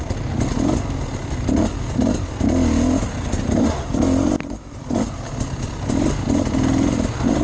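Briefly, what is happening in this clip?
Enduro motorcycle engine revving up and down as it is ridden off-road, the pitch repeatedly rising and falling with the throttle.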